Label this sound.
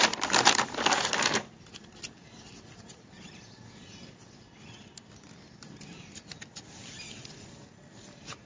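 packaging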